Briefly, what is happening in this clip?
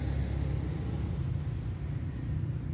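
Diesel locomotive engine running as the train approaches, a steady low drone.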